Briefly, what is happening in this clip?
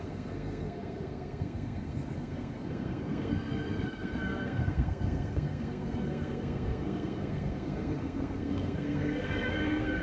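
A passenger train passing over a level crossing.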